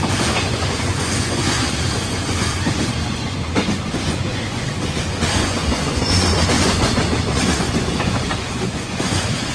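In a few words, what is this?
freight train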